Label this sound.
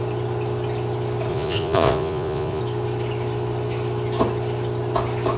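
hum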